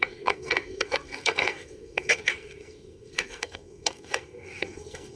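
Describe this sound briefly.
Metallic clicks of a Mendoza .22 rifle's bolt being worked to load a cartridge.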